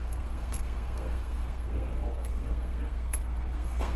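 A few light metallic clicks and clinks, about four spread through, from a small flathead screwdriver working the screw on a metal 4-pin circular connector as it is tightened, over a steady low hum.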